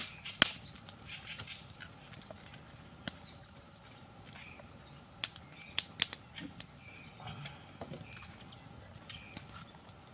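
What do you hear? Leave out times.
Birds chirping in repeated short rising calls over a high, steady insect buzz, with scattered sharp clicks and snaps.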